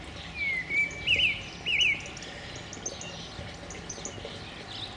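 Wild birds singing: a loud phrase of quick up-and-down whistled notes about half a second in, with fainter high chirps throughout. A low rumble comes in near the end.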